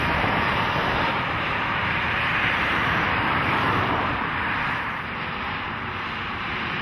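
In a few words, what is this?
road traffic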